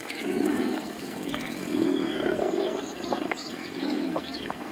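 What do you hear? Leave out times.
Low animal calls, grunts or bellows, repeating irregularly and overlapping, with birds chirping throughout.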